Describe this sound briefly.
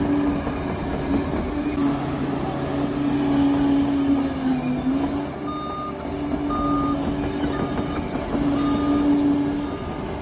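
Liebherr 746 crawler dozer's engine running steadily.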